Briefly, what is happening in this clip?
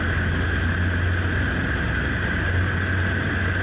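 Ultralight trike's engine and propeller droning steadily in flight, with wind rushing past.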